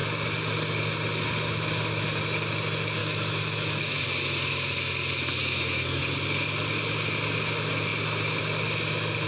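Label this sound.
drilling rig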